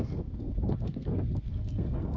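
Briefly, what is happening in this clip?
Mountain bike rolling fast over a rough lane: wind buffeting the handlebar-mounted action camera's microphone over a steady rumble from the tyres, with frequent rattling clicks as the bike bounces over the surface.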